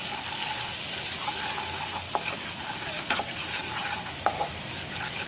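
Melted butter sizzling in a nonstick pan as red chilli powder is stirred into it with a spatula, with a few sharp taps and scrapes of the spatula against the pan.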